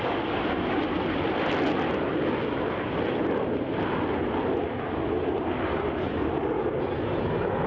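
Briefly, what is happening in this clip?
Twin-engine jet noise from four F/A-18F Super Hornets flying overhead in formation: a loud, steady rush of turbofan sound.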